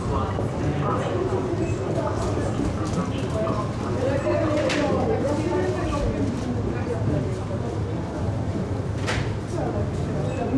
Dornych, Brno-střed, Česko - Walk Through Checkout Lines
Recorded on Zoom H4n + Rode NTG 1, 26.10.
Jihovýchod, Česko, 26 October